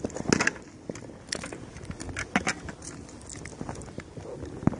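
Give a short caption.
Handling noise from a smashed Shoei motorcycle helmet being pulled at and turned over on paving stones: scattered knocks, scrapes and crackling of broken shell and liner.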